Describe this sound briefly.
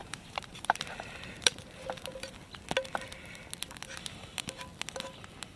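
Wood campfire crackling, with irregular sharp snaps and pops.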